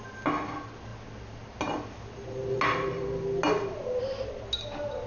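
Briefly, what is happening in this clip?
A metal spatula tapping and scraping in a non-stick frying pan as bread slices are turned, with clinks of a glass pan lid.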